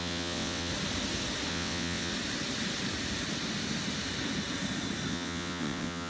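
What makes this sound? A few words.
jet engine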